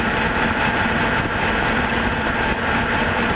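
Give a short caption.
A small aircraft's engine runs in a steady drone with wind rushing past, heard from on board.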